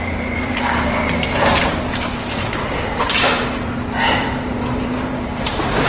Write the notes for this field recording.
El silencioso cocodrilo del petit zoo produce a veces una especie de bufido repentino. También como respuesta cuando se trata de interaccionar con él.